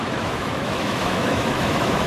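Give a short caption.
Small surf breaking on the shore and washing up the sand: a steady rush of water that swells and eases with each wave.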